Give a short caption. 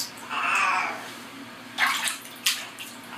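Warm water splashing and sloshing in a small basin used as a cat's foot bath, in a few separate splashes.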